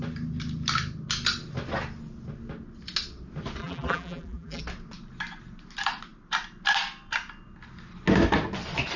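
Plastic grooming-kit attachments and their plastic wrapping being handled: an irregular run of clicks, taps and crinkles, with one louder knock about eight seconds in.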